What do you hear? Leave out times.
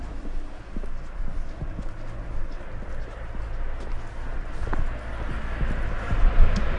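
Footsteps walking on brick paving, heard through a body-worn camera's microphone, with a low rumble throughout and a few sharp clicks.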